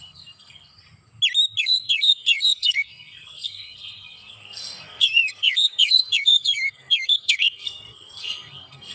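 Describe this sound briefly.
Oriental magpie-robin (kacer) singing in loud bursts of rapid, sharp repeated notes, the 'nembak' delivery prized by Indonesian bird keepers.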